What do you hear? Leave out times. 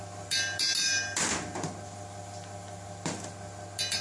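Kitchen prep sounds over a steady mechanical hum.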